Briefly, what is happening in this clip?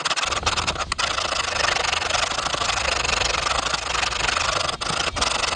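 Steel being worked by a tool in a steady, dense rasping noise.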